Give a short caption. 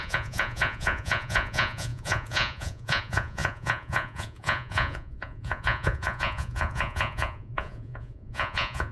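Kitchen knife slicing red onions on a wooden cutting board.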